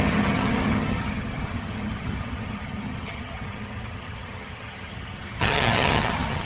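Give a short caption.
Street traffic on wet pavement: cars pass one after another with tyre swish and engine hum.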